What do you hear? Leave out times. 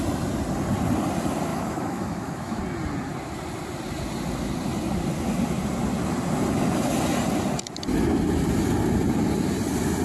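Lake Superior surf breaking and washing on a cobble beach, a steady low rumble that swells and eases, with wind on the microphone.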